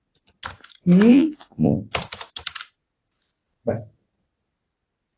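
Typing on a computer keyboard, with a quick run of keystrokes about two seconds in. A man's voice speaks in short snatches between the keystrokes.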